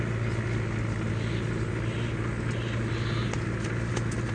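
A steady low hum, with footsteps on a dry dirt path: a few sharp crunching steps begin about three and a half seconds in.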